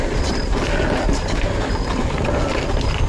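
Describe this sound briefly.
Mountain bike rolling over a rough dirt singletrack: a steady rush of tyre and trail noise with frequent small clicks and rattles from the bike, over a low rumble.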